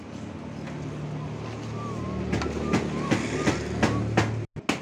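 Repeated sharp knocks, about three a second, starting about halfway in and getting louder, over a steady low machine hum.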